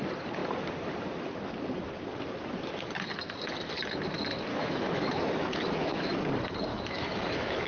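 Wind and surf against rocks, with a few clicks about two and a half seconds in, then a spinning reel being cranked to bring in line, its thin high whir coming and going over the wind.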